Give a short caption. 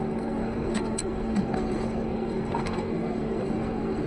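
Metal hand tools clicking and knocking against an iron block in a steel bench vise.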